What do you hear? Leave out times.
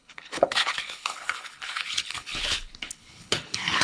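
Poster board being folded along its score lines and burnished with a bone folder: irregular scraping strokes and paper rustles.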